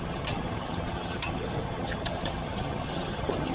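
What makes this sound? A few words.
brake lathe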